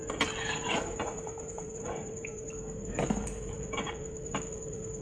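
Mathri deep-frying in hot oil in an aluminium kadhai, the oil crackling and popping irregularly, with light scrapes and taps of a perforated slotted spoon against the pan as they are lifted out.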